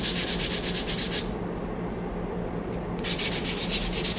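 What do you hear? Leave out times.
A handheld block of 220-grit sandpaper is rubbed rapidly back and forth along the primed MDF edges of a small plaque.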